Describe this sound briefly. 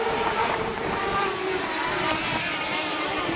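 Several small winged sprint-type race cars running at speed together, a steady engine drone that wavers in pitch as they circle the track.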